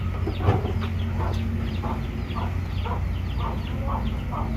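Chickens clucking in a yard, short calls repeating about twice a second, over a steady low hum.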